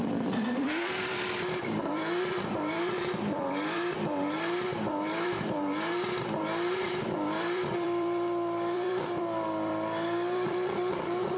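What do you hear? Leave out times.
Toyota Supra engine held at high revs through a burnout.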